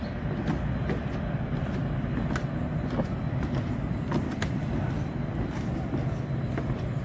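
Steady low hum of city traffic, with scattered light taps now and then.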